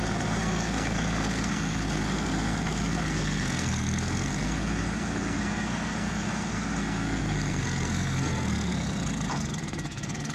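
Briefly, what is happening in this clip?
Diesel engine of a small crawler bulldozer running hard as its blade pushes against a stuck dump truck, the engine note sagging and recovering a couple of times as the load comes on and eases.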